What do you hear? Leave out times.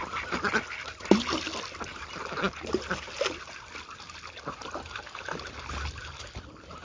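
A flock of domestic ducks quacking on and off while they swim and feed, with small splashes and dabbling in the water.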